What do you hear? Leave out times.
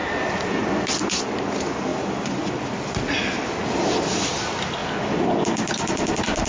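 Propane fire pit table's spark igniter being worked to light the burner while gas is flowing: a few single clicks.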